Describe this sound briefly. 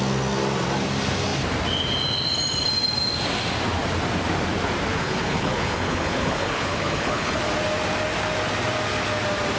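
Fire hose spraying water: a loud, steady rush.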